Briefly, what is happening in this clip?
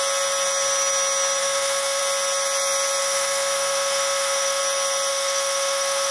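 Bosch Aquatak 125 electric pressure washer running under load: a steady high whine from its motor and pump over the hiss of the narrow water jet striking concrete.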